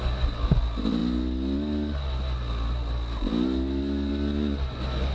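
Yamaha YZ250X two-stroke single-cylinder dirt bike engine revving up twice, about a second in and again midway, over a steady low rumble, with a sharp knock just before the first rev.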